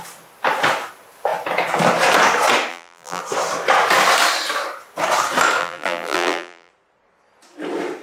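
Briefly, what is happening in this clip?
Plastic toy dump truck scraping, rattling and knocking on a wooden floor in a run of irregular bursts as a baby monkey pushes and flips it over.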